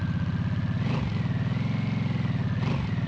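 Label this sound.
motorcycle engine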